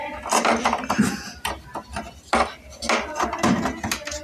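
Scattered small clicks, taps and scrapes of a plastic USB pen drive being fumbled against the back panel of an LG TV and pushed into its USB port.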